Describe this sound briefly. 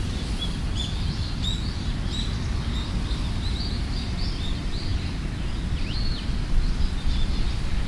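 Small birds chirping on and off over a steady low outdoor rumble.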